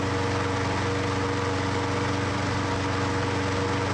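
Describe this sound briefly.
Briggs & Stratton 6.75 hp single-cylinder engine on a Craftsman push mower running steadily at one constant speed, with no rise or fall in pitch.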